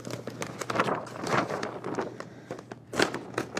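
Paper backing sheet being peeled off a large vinyl decal and handled, crinkling and rustling unevenly, loudest about three seconds in.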